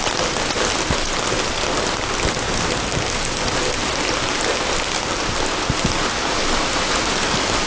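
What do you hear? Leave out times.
Steady rain falling through the trees, with single drops striking close by now and then.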